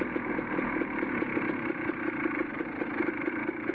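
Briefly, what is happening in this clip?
Enduro dirt bike engine running at low speed.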